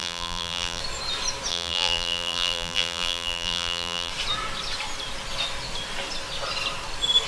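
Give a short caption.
Several wild birds singing, with many short chirps and trills overlapping throughout, over a faint steady hum.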